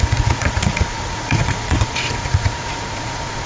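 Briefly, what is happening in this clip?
Keystrokes on a computer keyboard, typing a terminal command in irregular taps.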